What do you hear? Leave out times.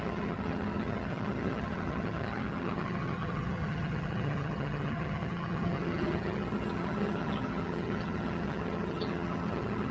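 John Deere tractor engine running steadily under load while it pulls a box grader along a dirt road.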